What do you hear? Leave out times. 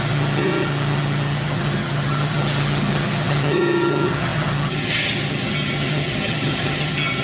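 Narrow-gauge steam locomotive of the Maui Sugar Cane Train arriving.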